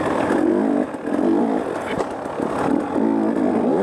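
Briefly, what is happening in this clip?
Dirt bike engine running hard under the rider, its pitch rising and falling as the throttle is worked.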